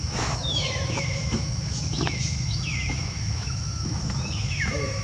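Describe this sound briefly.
Outdoor ambience: a steady high-pitched insect drone over a low rumble.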